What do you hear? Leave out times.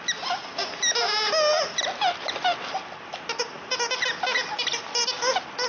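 Squeaker inside a plush dog toy squeaking over and over as a dog chews and shakes it: rapid, high, warbling squeaks in quick runs with brief pauses.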